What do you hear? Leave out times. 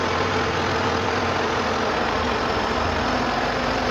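Compact wheel loader's diesel engine running at low speed as the machine creeps forward under power.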